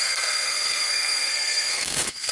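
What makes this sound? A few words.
welding, angle grinder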